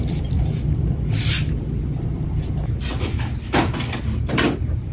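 A few light clicks and knocks of metal chopsticks against a ceramic bowl as udon noodles are picked up, over a low steady hum.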